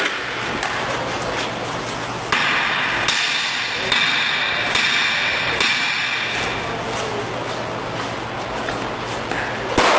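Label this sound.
armoured car window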